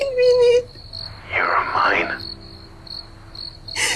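Crickets chirping steadily in the background, a high pulsing chirp about three times a second, under a woman crying: a drawn-out sob at the start and a ragged gasping breath about one and a half seconds in.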